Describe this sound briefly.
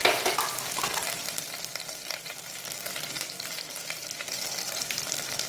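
Shallots, garlic and curry leaves frying in hot oil with mustard seeds in a pressure cooker, a steady sizzle with fine crackles, stirred with a metal ladle.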